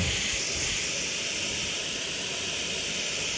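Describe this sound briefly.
Gas-station car vacuum running, its hose drawing air with a steady rushing hiss.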